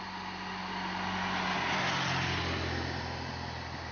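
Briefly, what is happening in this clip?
Road traffic.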